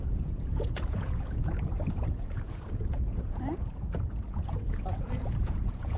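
A canoe being paddled on a lake: water noise from the paddling with a few sharp knocks, over a steady low rumble of wind on the microphone.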